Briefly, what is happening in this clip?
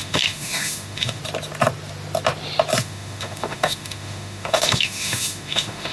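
Cardstock and paper being handled on a craft table as a piece is stuck on: irregular short rustles, taps and scrapes of paper pressed and smoothed down.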